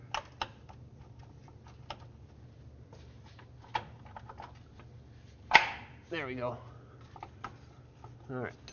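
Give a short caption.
Scattered light metallic clinks and clicks of steel bolts and a steering rack mounting bracket being handled and started by hand under a car.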